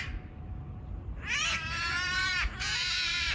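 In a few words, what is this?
magpie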